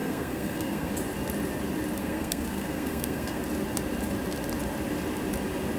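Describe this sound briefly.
Pork skin and other pork pieces sizzling on a tabletop grill, with steady crackling and small pops of spitting fat, over the steady hum of the overhead extractor hood. Tongs occasionally tap the grill.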